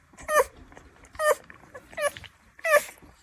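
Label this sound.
puppy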